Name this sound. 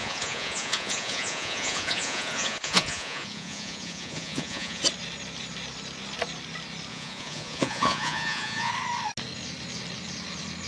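rooster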